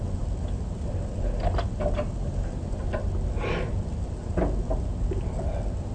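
Scattered short metallic clicks and light taps of a small wrench and fittings being handled around a Kubota diesel engine's injector lines, over a low steady hum.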